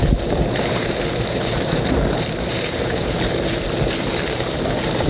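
Ridgid wet/dry shop vacuum running steadily, its hose wand sucking loose dirt out of the bottom of a post hole. A single sharp knock about three-quarters of half a second in.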